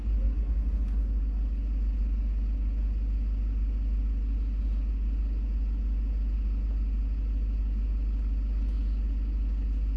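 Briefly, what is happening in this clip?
Steady low background rumble with a few faint clicks.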